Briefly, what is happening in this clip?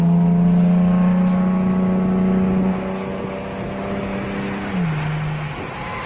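Chevrolet Camaro V6 with a muffler delete, heard from inside the cabin while accelerating.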